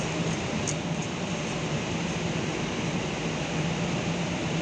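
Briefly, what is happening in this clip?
Steady mechanical drone with a constant low hum underneath.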